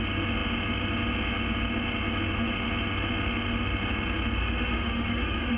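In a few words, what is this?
gyrocopter engine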